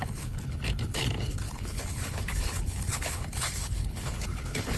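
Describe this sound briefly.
Rustling and scraping of cucumber vines and leaves being handled during picking, with scattered short clicks, over a steady low rumble.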